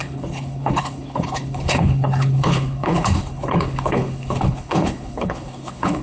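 Booster pump impeller being spun by hand onto the motor shaft: a run of irregular light clicks and rattles, busiest in the middle, over a steady low hum.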